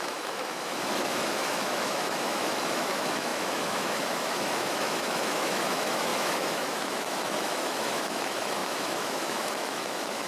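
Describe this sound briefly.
Middle Fork Snoqualmie River in near-flood spate: fast, churning whitewater rushing steadily.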